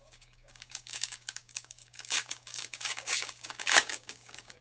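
A Topps Archives baseball card pack's wrapper crinkling and tearing as it is ripped open by hand: a run of sharp crackles starting about a second in, loudest near the end.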